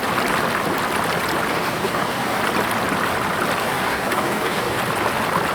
種瓜坑溪, 成功里, Puli Township - Brook
Brook
Zoom H2n MS+XY